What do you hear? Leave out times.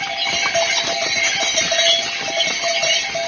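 Bells on mules' neck collars ringing and jingling steadily as the mules walk, with short knocks of hooves on stone paving.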